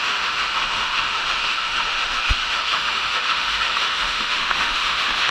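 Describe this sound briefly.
Water running and splashing over rock in a small cascade: a steady rushing hiss that grows slowly louder.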